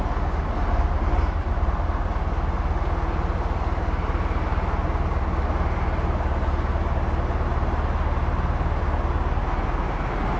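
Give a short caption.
Tractor diesel engine running close by while the tractor reverses up to a rear ballast weight on its stand.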